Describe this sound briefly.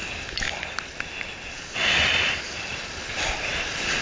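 Whitewater and splashing sea water rushing against a waterproof action camera held at water level.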